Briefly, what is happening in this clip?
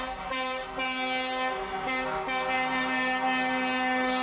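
Several truck air horns blaring together in long, overlapping held blasts at different pitches, sounded continuously by a passing convoy of lorries in salute.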